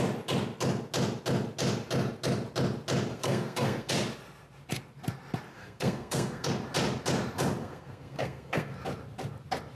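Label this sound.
mallet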